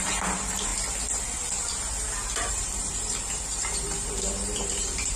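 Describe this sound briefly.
Hot oil sizzling steadily around marinated chicken pieces deep-frying in a kadai, the chicken now fried through and being lifted out, with a few sharp clicks.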